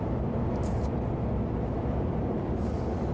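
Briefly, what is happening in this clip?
Inside the cab of a Mercedes-Benz truck cruising on the motorway: a steady drone of the diesel engine with tyre and road noise, holding a low engine hum throughout.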